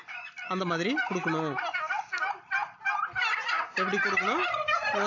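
A flock of domestic turkeys calling, with a fast rattling gobble from about one to three and a half seconds in.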